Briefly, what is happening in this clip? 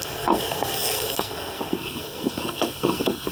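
Cap being opened on a white plastic water jug and the jug handled: a few light plastic clicks and knocks amid soft rustling.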